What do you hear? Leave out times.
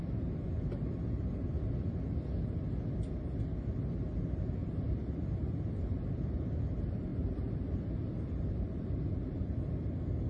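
Steady low roar inside the cabin of a Boeing 787-9 on approach: its Rolls-Royce Trent 1000 engines and the rush of air past the fuselage, with faint steady tones riding on top.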